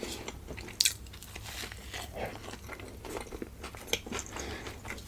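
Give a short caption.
Close-miked eating: biting into and chewing a vada pav, a fried potato fritter in a soft bun, with many irregular crunches and chews and a few louder bites.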